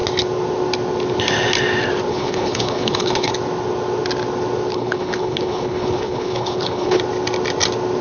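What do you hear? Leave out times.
Scattered small clicks and ticks of screws being undone with a precision Torx screwdriver on a laptop motherboard's heatsink, over a steady faint hum.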